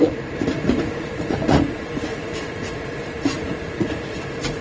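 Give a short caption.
Steel cover of a Compaq Prolinea 4/25S desktop case being handled and fitted back onto the chassis: scattered metal knocks and clunks.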